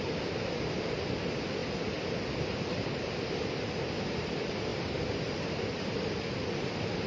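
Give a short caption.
Muddy floodwater from a breached dam rushing in a churning torrent: a steady, unbroken rushing noise of water.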